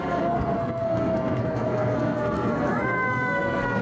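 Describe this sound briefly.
Fire truck siren wailing.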